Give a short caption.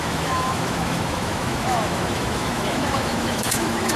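Outdoor ambience in an open plaza: a steady noisy haze with faint, distant voices.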